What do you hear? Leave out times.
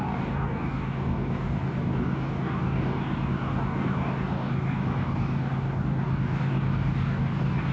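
Diesel freight locomotives working as they approach: a steady low engine drone that grows gradually louder.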